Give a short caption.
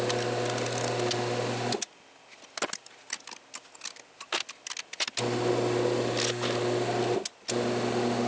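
Taig Micro Lathe II's motor running with a steady hum and a hiss on top while a knurling tool presses a pattern into a brass rod, in seven stretches that start and stop abruptly. Light clicks and taps in the gaps between.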